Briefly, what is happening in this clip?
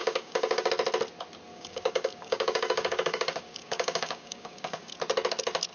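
A steel chisel scraping and paring plywood edges in a series of short strokes, each stroke a rapid chattering run of clicks as the blade skips across the plies.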